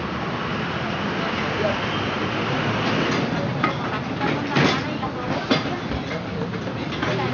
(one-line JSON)
{"title": "Cl., Bogotá, Colombia - Leonardellos Pizza", "date": "2021-05-13 14:31:00", "description": "Leonardelos pizza. Northwest of the capital. Double track corner. On 167th street. Traffic of cars and buses accelerating, a car alarm, horns, people's voices, fragments of people's conversations, truck engines, car whistles, and people unloading objects that appear to be restaurant material.", "latitude": "4.75", "longitude": "-74.06", "altitude": "2559", "timezone": "America/Bogota"}